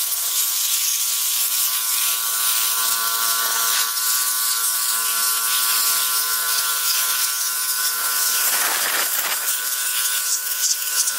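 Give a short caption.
Pressure washer running steadily, its jet hissing against concrete retaining-wall blocks.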